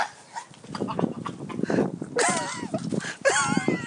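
A man coughing, gagging and retching with strained, wavering cries after taking a spoonful of dry ground cinnamon, his airway choking on the powder. The rough hacking starts about a second in, with the cries about halfway through and again near the end.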